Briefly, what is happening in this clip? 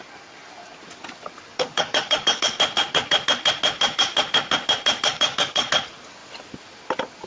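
Hand hammer striking red-hot steel on an anvil, hand-forging an old hammer head into a tomahawk blade.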